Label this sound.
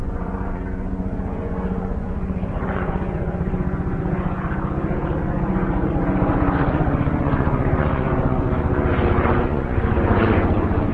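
jet engine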